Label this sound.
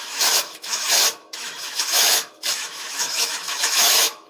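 starter motor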